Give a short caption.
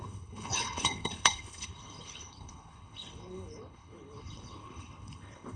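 Kitchen utensils clinking against a ringing bowl or dish in short bursts of quick strikes, as when stirring or scraping batter.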